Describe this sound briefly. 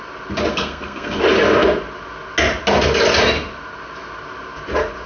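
Dishes and kitchenware being handled at a kitchen sink: a series of separate knocks and clatters.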